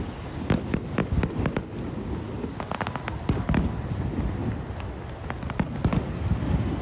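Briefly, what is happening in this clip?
Fireworks display: aerial shells bursting in sharp bangs at irregular intervals over a low rumble.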